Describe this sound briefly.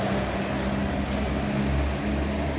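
Low, steady road-vehicle engine rumble.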